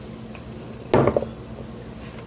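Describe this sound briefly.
Glass bottle and stemmed drinking glass clinking together: a few faint taps.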